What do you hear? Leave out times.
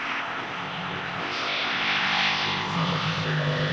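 A short high beep.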